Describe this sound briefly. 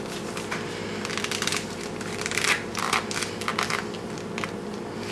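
Soft rustling and light clicks of hands working the fabric coat onto a Hot Toys Joker figure, the cloth rubbing tight against the figure, over a steady low hum.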